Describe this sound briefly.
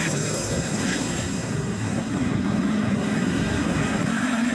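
Alstom Citadis low-floor trams running past on their rails, a steady noise of motors and wheels mixed with street traffic.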